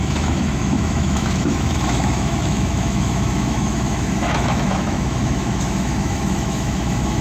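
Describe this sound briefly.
Diesel engine of a John Deere tracked excavator running steadily as it works, with a few short crashes of breaking building debris.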